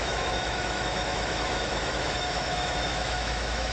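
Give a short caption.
Class 57 diesel locomotive and its coaches rolling past.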